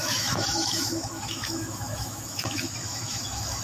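Steady high-pitched insect chirring, like crickets or cicadas in forest, over a low rumble, with three sharp clicks about a second apart.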